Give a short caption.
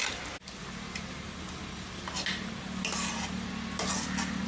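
Perforated metal ladle scraping and clinking in a clay pot as raw mutton pieces are stirred, over a steady hiss.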